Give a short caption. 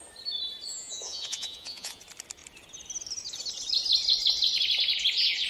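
Young songbirds begging for food.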